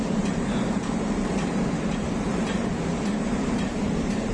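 Steady low drone of a cargo ship's engine and machinery under way, with wind buffeting the microphone.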